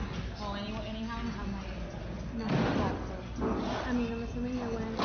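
Voices talking in the background, with one sharp thump about two and a half seconds in and another knock shortly before the end.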